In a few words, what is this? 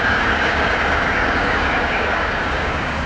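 traffic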